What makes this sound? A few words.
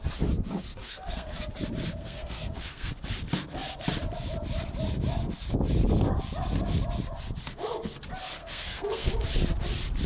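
scrub brush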